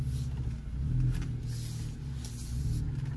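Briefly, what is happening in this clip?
Jeep Wrangler engine running at low, steady revs with rises and dips, with occasional sharp knocks.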